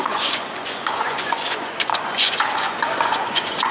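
Pickleball paddles hitting a hard plastic ball in a fast rally: a quick, irregular series of sharp pops.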